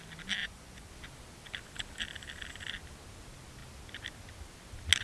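Muffled underwater sound picked up by a camera submerged on a fishing line: quiet, with scattered faint clicks and short scratchy ticks, and one sharper click near the end.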